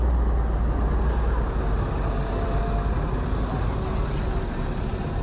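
Metro train running with a steady deep rumble that eases off slightly, with a faint whine about two seconds in.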